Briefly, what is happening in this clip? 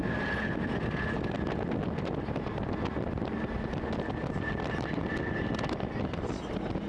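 Wheeled armoured vehicle driving along an unpaved road, heard from on top of the hull: a steady engine and tyre rumble.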